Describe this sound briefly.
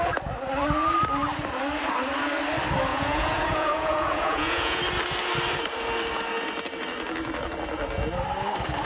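Audi Sport Quattro rally car's turbocharged inline-five engine revving hard, its pitch climbing and dropping again and again through gear changes as it accelerates past.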